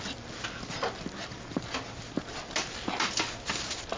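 Irregular clicks and knocks of cooking utensils clattering at a street food stall, with a low steady hum underneath.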